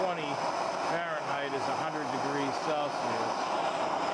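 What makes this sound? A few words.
gas torch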